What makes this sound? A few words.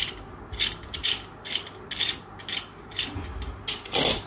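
knife scraping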